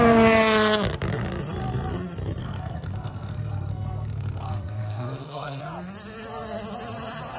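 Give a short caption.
Rally car engine at full throttle passing spectators on a gravel stage.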